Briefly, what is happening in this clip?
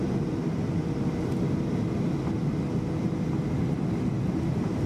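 Steady cabin noise of a Boeing 737-800 descending on approach, heard from a window seat over the wing: the CFM56-7B engines and the airflow run at an even level, with a constant mid-pitched hum in it.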